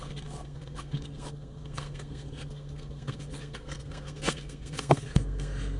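Pages of a glossy album photobook being flipped by hand: faint paper rustling and light ticks, with a couple of sharper clicks about four and a half seconds in, over a low steady hum.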